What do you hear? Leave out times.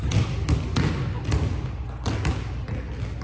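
A basketball dribbled on a hardwood gym floor.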